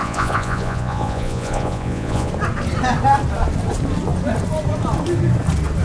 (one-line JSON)
{"title": "Upper Gardener Street/Kensington Market, Brighton", "date": "2010-02-21 16:32:00", "description": "A Saturday afternoon walk in the North Laines, Brighton. Northwards through the street market in Upper Gardener Street before turning right and right again and heading south down Kensington Gardens (which isn’t a garden but a street of interesting shops)…During my walk down Kensington Gardens I popped into the Crane Kalman Gallery to look at a series of Rock Photographs they have on dislay", "latitude": "50.83", "longitude": "-0.14", "altitude": "19", "timezone": "Europe/London"}